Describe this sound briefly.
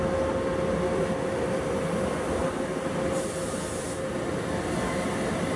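SEPTA Silverliner IV electric railcars pulling into an underground station platform and rolling past close by, with a steady whine held under the rumble of the wheels for most of the approach.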